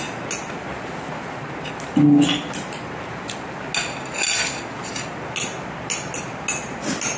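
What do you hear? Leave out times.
Chopsticks and a fork clinking and scraping against ceramic noodle bowls.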